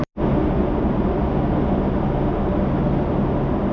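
Steady rumble of vehicle traffic on the concrete bridge deck overhead, with a low, even hum, broken by a brief dropout to silence just after the start.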